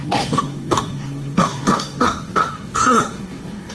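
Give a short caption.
A person coughing: a string of about nine short hacks.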